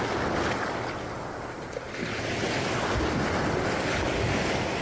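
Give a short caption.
Small Baltic Sea waves breaking and washing up over a pebble shore.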